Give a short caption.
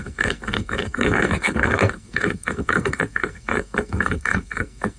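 Paintbrush mixing thick paint on a plastic palette.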